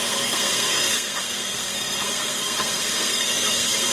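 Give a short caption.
Drill press running steadily with a 3/16-inch reamer in an aluminium casting, a constant hum with a high whine over it. The level dips slightly a few times.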